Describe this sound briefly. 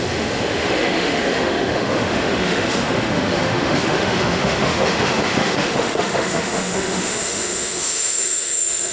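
Double-stack container train's well cars rolling past: a loud, steady rumble and clatter of steel wheels on rail.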